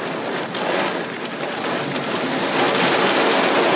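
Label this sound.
wind and rain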